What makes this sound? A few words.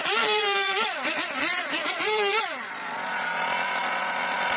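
brush cutter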